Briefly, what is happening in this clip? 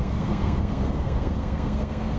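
Motorcycle riding along at speed, heavy wind rushing over the camera microphone, with the engine note faintly underneath.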